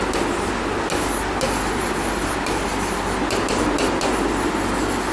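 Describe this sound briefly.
Stylus writing on the glass of an interactive whiteboard: irregular small taps and light scrapes as letters are written, over a steady low hum.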